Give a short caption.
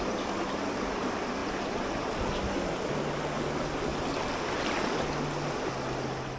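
Small creek flowing steadily, an even rush of running water.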